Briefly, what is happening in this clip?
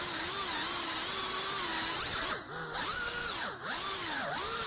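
Brushless motors and propellers of a GEPRC 3.5-inch FPV quadcopter in flight: a loud buzzing whine whose pitch keeps rising and falling with the throttle. It cuts out briefly several times, about five brief drops.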